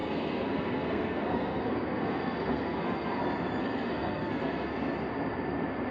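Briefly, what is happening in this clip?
Distant train running on through the gorge below.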